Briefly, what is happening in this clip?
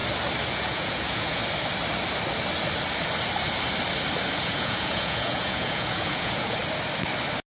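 Water pouring over a low stone ledge into a creek, a steady rush.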